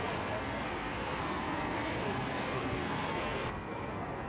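Steady hiss of rain falling, with faint murmur of people's voices. Near the end the upper part of the hiss drops off sharply at a cut to a quieter recording.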